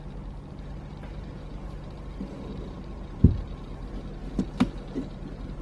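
A hollowed-out pumpkin being handled on a stone countertop: one low thump about three seconds in, then a few lighter knocks and clicks. A steady low hum runs underneath.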